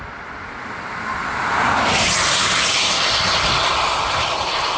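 Volkswagen ID.7 electric car driving past on winter tyres: tyre and wind noise swells to a peak about two seconds in and drops in pitch as the car goes by, then settles into a steady rush.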